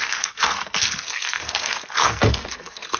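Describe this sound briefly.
Crackling and crunching of the dried crust on purple clay slime breaking up under pressing fingers.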